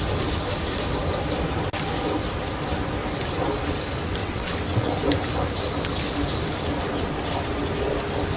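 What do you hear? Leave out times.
Outdoor yard ambience: small birds chirping in short, high, repeated notes over a low steady rumble, with scattered faint ticks.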